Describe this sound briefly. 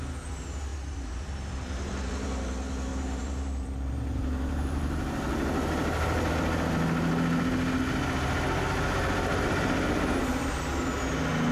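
Diesel engine of a prime mover pulling a loaded cattle road train up through the gears.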